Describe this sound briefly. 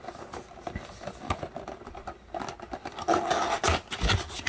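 Cardboard knife box being handled and opened by hand: quiet scraping and rustling of the card and its tuck flap, with a paper card slid out.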